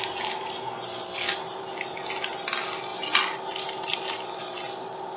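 Small plastic LEGO pieces clicking and clattering as they are handled and fitted, in irregular sharp clicks that stop near the end.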